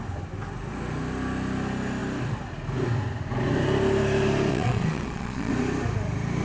San Michele Church, Pavia, Italy - 05 - October, Wednesday 430PM, 14C, Vespri
Vesper choirs recorded from outside, close to the small single-lancet window of the Church, while few people passing by